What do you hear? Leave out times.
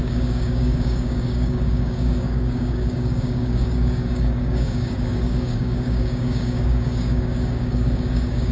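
A motor running steadily: a constant low rumble with a hum that does not change.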